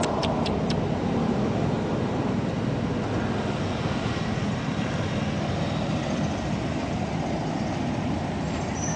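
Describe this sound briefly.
Road traffic.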